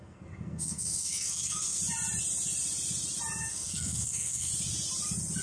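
Compressed-air spray gun triggered and held open in one steady hiss for about five seconds, starting about half a second in and cutting off abruptly, as a coat of clear is sprayed.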